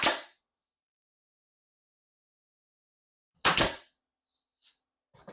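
Loud, sharp bangs from work on a wooden benchwork frame. There is a quick double bang at the start, another about three and a half seconds later, and softer knocks near the end.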